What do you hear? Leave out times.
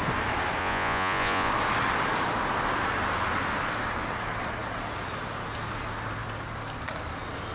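City road traffic on a multi-lane avenue: a steady wash of car and bus tyre and engine noise that swells a few times as vehicles pass.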